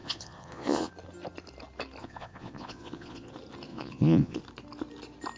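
Close-up chewing of a boiled dumpling coated in sesame-paste sauce: soft wet mouth clicks and smacks, with a short hummed "mm" a little after four seconds.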